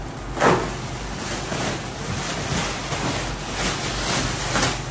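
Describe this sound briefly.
Package being handled and opened: a handful of sharp knocks and thuds with rustling and scraping between them.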